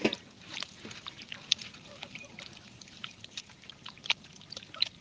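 Hand squishing and kneading raw mutton pieces in a steel plate, working turmeric into the meat: soft wet squelching with scattered short clicks.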